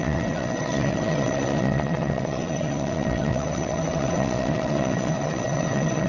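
Helicopter in flight heard from inside the cabin: steady, loud rotor and engine noise with a constant high whine over a dense low rumble.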